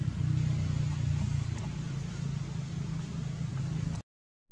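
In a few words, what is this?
rumble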